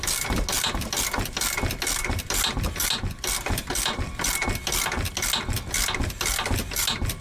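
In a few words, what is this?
ratchet wrench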